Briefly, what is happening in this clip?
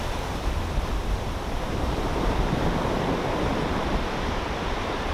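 Rough sea surf breaking and washing in, a dense steady rush that swells a little with each wave, with wind rumbling on the microphone.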